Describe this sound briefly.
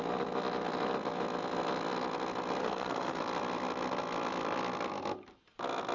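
Corded electric drill with a screwdriver bit driving long wood screws through a timber cross brace into a leg. It runs steadily in stretches: a short burst, a pause.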